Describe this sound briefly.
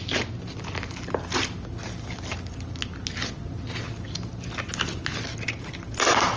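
Fingers pressing, poking and folding thick metallic slime, giving an irregular run of sharp, sticky pops and crackles.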